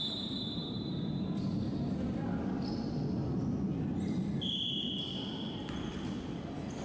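A basketball bouncing on a hardwood gym floor in a large, echoing hall, with voices in the background. A high squeal is held for nearly two seconds at the start, and a shorter one comes about four and a half seconds in.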